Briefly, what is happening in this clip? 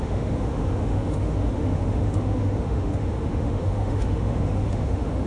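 Steady low rumble of road and engine noise inside the cabin of a van driving along a country road.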